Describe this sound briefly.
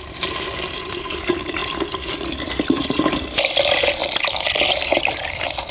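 Light clinks and knocks of kitchen utensils.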